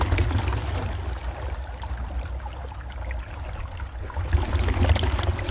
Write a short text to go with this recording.
water running down through a pipe from a mountain waterbank